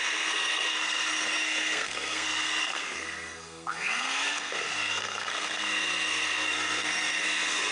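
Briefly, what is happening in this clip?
Electric hand mixer running steadily, its beaters whipping a thick cream-based ice cream mixture in a bowl.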